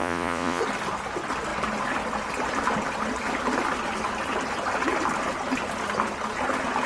Beselich Niedertiefenbach, Brückenstr. - creek at bridge
sound of the little creek Tiefenbach, which gave this village its name, at nighttime. the creek is not in a good condition. the water is polluted and smells bad.
Beselich, Germany, 2 June, 23:30